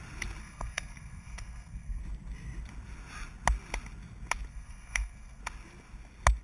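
Horse galloping on a soft forest track, heard from a rider-mounted camera: irregular sharp hoofbeat knocks, about two a second at times, over a low rumble of wind on the microphone.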